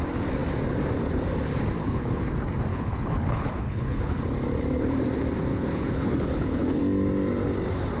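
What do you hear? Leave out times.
KTM dual-sport motorcycle engine running under way on sand, its pitch rising and falling with the throttle, over a steady low rumble of wind on the microphone.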